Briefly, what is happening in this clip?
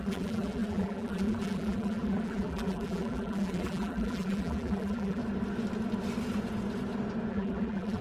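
A steady mechanical hum under faint rustling of plastic-gloved hands breaking up and kneading partly frozen minced meat in a frying pan.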